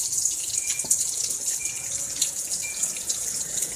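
Steady hiss of running water, with scattered small clicks and three faint short high beeps about a second apart.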